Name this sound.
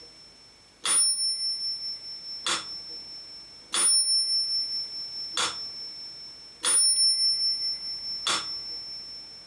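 metronome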